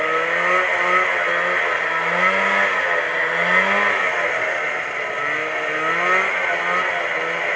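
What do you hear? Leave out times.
Snowmobile engine running while riding across snow, its pitch rising and falling over and over, with a steady rushing noise underneath.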